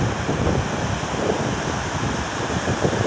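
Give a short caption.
Small waves breaking and washing up on a sandy beach, with wind rumbling on the microphone.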